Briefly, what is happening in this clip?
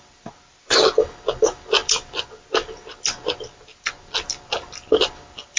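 Close-up mouth sounds of a person eating pork meatballs, pork steak and rice by hand.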